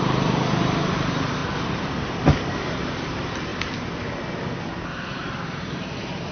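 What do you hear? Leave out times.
Steady outdoor background noise, like distant road traffic.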